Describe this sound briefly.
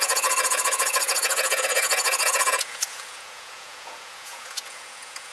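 A sharpening stone on a guided-rod knife sharpener is stroked steadily along the edge of a Damascus steel chef's knife, making a continuous rasping scrape.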